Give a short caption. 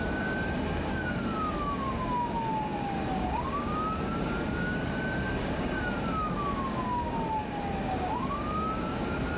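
Fire department response vehicle's siren in a slow wail: the pitch climbs quickly.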